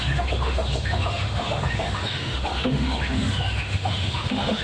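Chickens clucking with many quick, high, falling peeps like chicks, repeating throughout over a low steady hum.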